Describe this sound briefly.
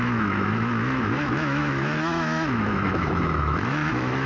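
450cc four-stroke motocross bike heard from onboard at speed, its engine revving up and chopping off over and over.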